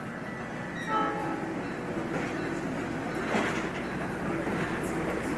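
Passenger train cars rolling slowly along the platform track, a steady rumble of wheels on rail. A short high tone sounds about a second in, and a single clank comes near the middle.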